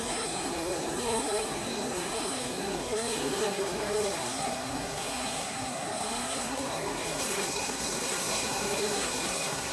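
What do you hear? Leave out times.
Five-layer cast stretch film line running at speed: a steady machine hum with several constant whines over a broad hiss.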